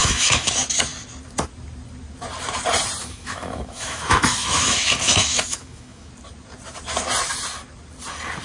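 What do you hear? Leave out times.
Pages of an album photobook being turned by hand.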